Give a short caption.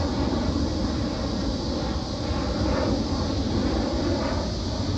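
Twin-engine jet airliner climbing out after takeoff, its engine noise a steady, loud rumble.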